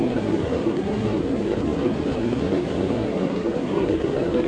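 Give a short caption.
Jet engines of a Boeing airliner at takeoff thrust heard inside the cabin during the takeoff roll: a loud, steady rush of engine and runway noise.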